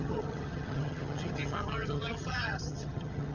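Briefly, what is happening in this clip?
Modified 2018 Audi RS3's turbocharged five-cylinder engine, with a full turbo-back exhaust and an E85 tune, under full throttle from inside the cabin in a roll race from 60 mph in third gear. Its pitch climbs through the gears and drops at each upshift.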